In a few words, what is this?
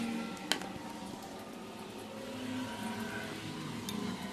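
motor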